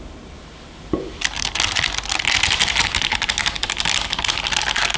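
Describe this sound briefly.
Spatula spreading and smoothing a thick whipped coffee semifreddo mixture in a parchment-lined loaf pan, giving a quick crackly scraping with paper crinkle. It comes in two stretches.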